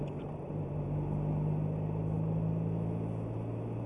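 Car engine and tyre noise heard from inside the cabin: a steady low engine hum over road rumble, growing a little louder in the middle as the car drives on.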